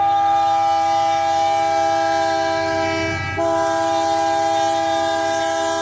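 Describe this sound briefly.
GE C44-9W (Dash 9) diesel locomotive blowing its multi-note air horn in four long blasts, the third shorter, in the long-long-short-long pattern sounded for a grade crossing.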